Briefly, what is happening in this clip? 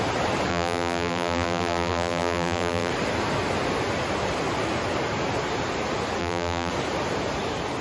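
Steady rush of river water pouring over a low dam and running through rocky shoals.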